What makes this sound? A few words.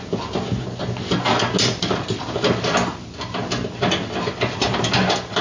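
fuse holder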